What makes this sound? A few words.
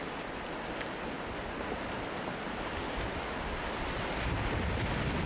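river rapid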